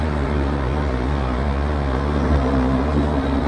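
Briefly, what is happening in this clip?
Vittorazi Atom 80 single-cylinder two-stroke paramotor engine driving its propeller in cruising flight: a steady drone that holds its pitch throughout, growing a little stronger past the midpoint.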